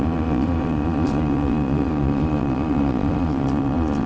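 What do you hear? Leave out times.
Jet airliner cabin noise: the turbofan engines and airflow make a steady drone with a constant low hum.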